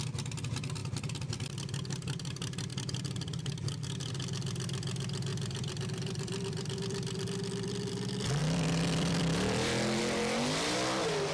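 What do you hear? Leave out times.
Drag-race pickup's engine running at low speed in the staging lanes.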